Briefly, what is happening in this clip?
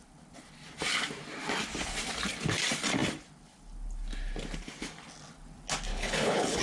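Cardboard parcel being opened by hand: rustling, scraping and tearing of tape and cardboard in several separate bursts.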